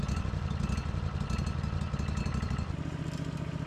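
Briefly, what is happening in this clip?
Agco Allis 1616H riding lawn tractor's engine running steadily just after starting, as the tractor is driven.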